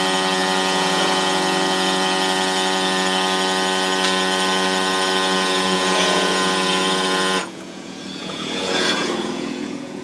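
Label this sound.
engine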